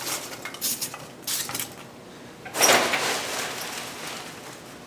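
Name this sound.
packing peanuts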